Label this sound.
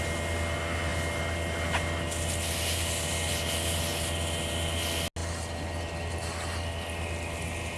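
garden hose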